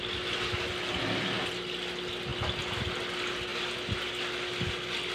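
Tap water running steadily into a concrete sink, splashing over hands rinsing something under the stream. A steady low hum runs underneath.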